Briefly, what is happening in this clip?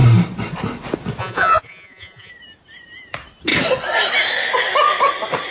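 Loud bursts of a person's laughter.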